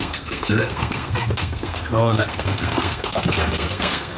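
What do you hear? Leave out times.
Toy poodles' claws clicking on a hard wooden floor as they scamper about, many quick sharp clicks.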